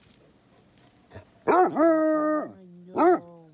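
Basset hound barking. The first bark, about a second in, is drawn out into a short held bay, followed by two short barks close together near the end.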